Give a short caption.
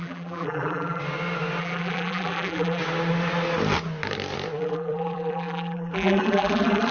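Rally cars, among them a Škoda Fabia R5 and a Peugeot 208 R2, passing one after another at full attack, their engines revving up and dropping again and again through the gear changes.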